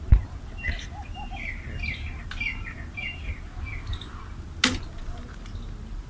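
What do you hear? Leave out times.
Small birds chirping in a quick run of short, high calls.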